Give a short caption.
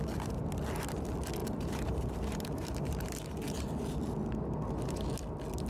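Steady low rumble of a KTM ETS electric train running, heard from inside the carriage, overlaid by frequent short crackling and scraping noises.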